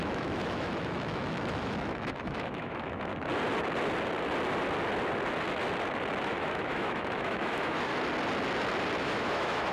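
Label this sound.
wind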